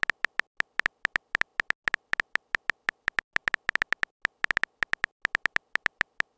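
Simulated phone keyboard clicks from a texting-story app as a message is typed letter by letter: a quick, irregular run of short clicks, about six a second.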